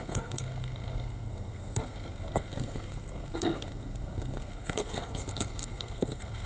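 Craft knife blade cutting and scraping into the black plastic sleeve around an LED filament lamp's power-supply board, giving a handful of small irregular clicks and scratches. The sharpest clicks come about a third of a second in and at about two seconds.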